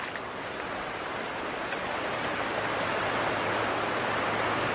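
Rushing water of a shallow trout stream running over a rocky riffle: a steady hiss that grows a little louder over the first few seconds.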